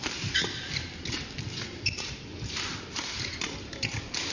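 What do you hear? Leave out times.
Badminton doubles rally.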